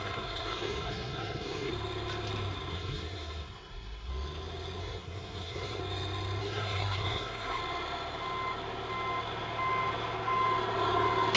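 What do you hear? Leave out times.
Excavator with a Waratah harvester head working, its diesel engine and hydraulics running steadily.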